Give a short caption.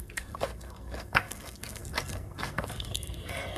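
Close-miked eating sounds of a person eating rice mixed with mashed potato by hand: chewing and biting with many sharp clicks and small crunches, and the hand working the food on the plate.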